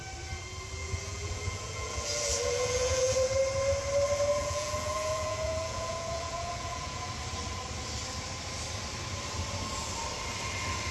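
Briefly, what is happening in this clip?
Alstom Coradia Stream 'Pop' (ETR 104) electric multiple unit at a station.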